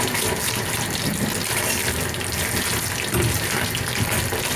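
Silicone spatula stirring, mashing and scraping a soft, wet lor cheese and semolina mixture cooking in a non-stick frying pan, in irregular strokes. There is a single slightly louder knock a little past the middle.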